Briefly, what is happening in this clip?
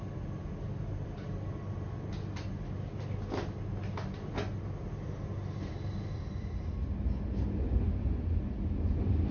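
Steady low rumble of a passenger train heard from inside its dining car.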